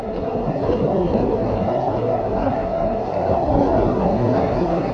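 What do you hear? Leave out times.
Rough sea surf breaking and washing up a sand beach, swelling and easing as the waves come in, with wind rumbling on the microphone.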